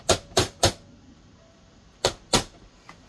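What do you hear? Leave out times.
Metal potato masher rapped on the rim of a stainless steel saucepan to knock off the mash.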